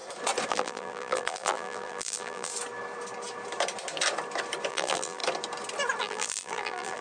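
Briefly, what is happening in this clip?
A steady hum of several tones, like a running appliance.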